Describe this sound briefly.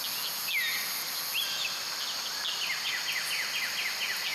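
Dusk chorus of insects, a steady high-pitched trilling. Short falling bird chirps and runs of quick ticking calls come in over it now and then.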